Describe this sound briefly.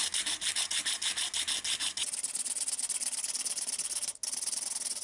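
Sandpaper rubbed by hand back and forth over the steel parts of a butcher's hatchet, a fast run of rasping strokes.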